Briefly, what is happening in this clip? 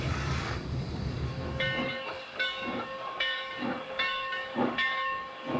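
Steam locomotive at work.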